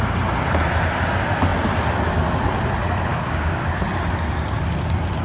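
Steady road noise of a car driving along a street: a low engine and tyre rumble with a hiss of rushing air, heard from the moving car.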